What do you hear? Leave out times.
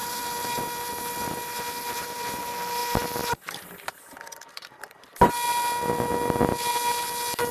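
AC TIG welding arc on aluminum: a steady buzzing hiss with a fixed hum.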